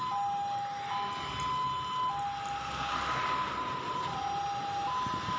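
An emergency vehicle's two-tone siren alternates between a high and a low note, each held about a second, over road traffic noise. A louder rush of passing traffic comes about three seconds in.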